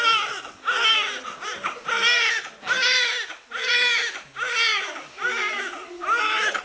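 Newborn baby crying just after birth: a run of loud, high-pitched wails, a little more than one a second, each rising and falling in pitch.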